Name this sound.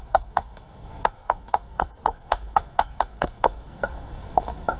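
hammer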